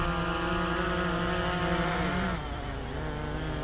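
Quadcopter camera drone's propellers buzzing as it hovers low, being brought in to land; the pitch drops slightly and the sound eases about two and a half seconds in as it comes down toward the pilot's hand.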